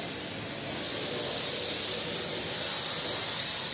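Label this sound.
pressure washer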